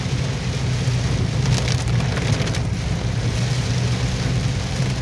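Heavy rain beating on a vehicle's windscreen and body, heard from inside the cabin over the steady low rumble of the vehicle driving on the wet road.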